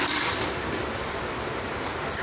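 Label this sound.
lottery balls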